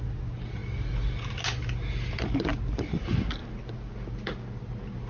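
Steady low hum in a small room, with a few scattered soft clicks and rustles of something being handled.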